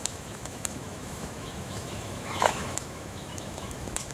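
Footsteps and rustling on grass and leaf litter as a person walks up and kneels down, with a few scattered sharp clicks.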